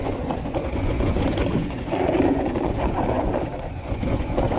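Rocky Mountain Altitude full-suspension mountain bike riding down a dry dirt singletrack: tyres rolling over dirt with the bike rattling over bumps, and wind buffeting the microphone.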